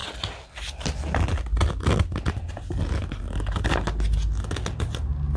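Pages of a small paper user manual being handled and leafed through: light, scattered paper rustling with a few soft clicks.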